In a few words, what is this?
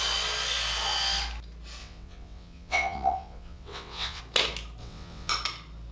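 toiletries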